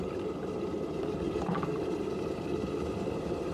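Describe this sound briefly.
Electric kettle heating water with meatballs in it, a steady noise throughout.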